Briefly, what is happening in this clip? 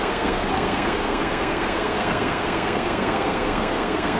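Water from a swimming pool's fountain jets and wall spouts splashing steadily into the pool.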